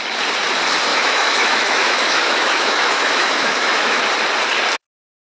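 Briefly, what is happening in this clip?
Audience applauding, starting just as the speech ends and slowly dying away.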